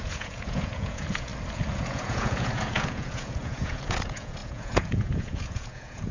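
Bicycle rolling fast over a rough, stony dirt track: a rumble of tyres on gravel with wind buffeting the microphone, and a few sharp clicks, the loudest about five seconds in.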